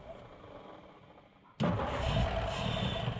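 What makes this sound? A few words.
engine cranking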